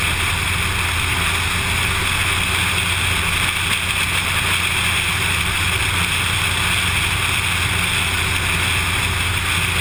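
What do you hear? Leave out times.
Car driving at steady speed on an asphalt road: continuous engine and tyre rumble with wind noise over the car-mounted camera.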